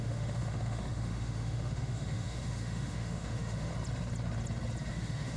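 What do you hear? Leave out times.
Mil Mi-8 military helicopter running on the ground with its main rotor turning: a steady, heavy rotor and twin turboshaft engine sound.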